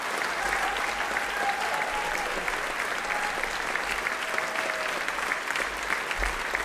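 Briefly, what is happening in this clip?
Theatre audience applauding steadily, with a few voices calling out over the clapping.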